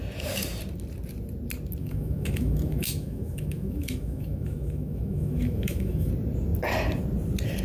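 Small, irregular plastic clicks and snaps as a Bakugan Battle Planet Trox figure is folded by hand back into its ball form.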